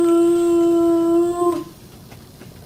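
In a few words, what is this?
child singing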